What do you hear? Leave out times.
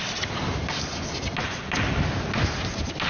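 Chalk writing on a blackboard: about half a dozen sharp, irregular taps as the chalk strikes the board.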